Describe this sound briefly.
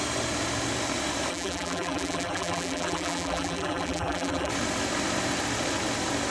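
The airship's Rotax 912 four-cylinder propeller engines idling steadily on a ground run.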